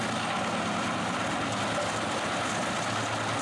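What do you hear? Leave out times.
Lippel RAPTOR 900 wood chipper with a 318 HP diesel engine, running under load as it chips recycled pallet wood, giving a loud steady heavy engine drone over a grinding hiss.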